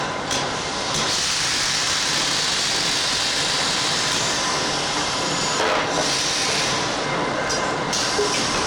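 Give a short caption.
Large industrial pneumatic forging hammer working a glowing steel workpiece: a dense, continuous din of ram blows and hissing air.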